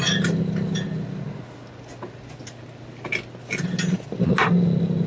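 Toothbrush on a long handle rubbing over a cat's head fur in strokes, with scattered light clicks and one sharp click a little after halfway through.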